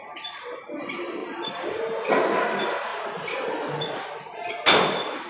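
Cable machine in use: repeated metallic clinks and knocks from the weight stack and cable handle, every half second or so, each with a short metallic ring, and the loudest clank about four and a half seconds in.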